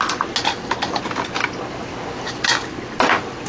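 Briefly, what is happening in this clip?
Scattered small clicks and knocks of a power cord and plug being handled and plugged in.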